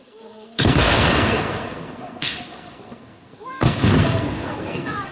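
Daytime fireworks: two loud aerial shell bursts about three seconds apart, each a sudden bang that echoes as it fades, with a smaller sharp crack between them.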